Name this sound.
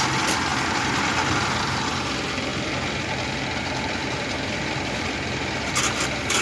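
engine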